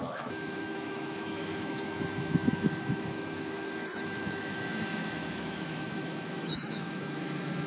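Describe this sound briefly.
Otter giving a few brief, high-pitched squeaks and chirps over a steady hum.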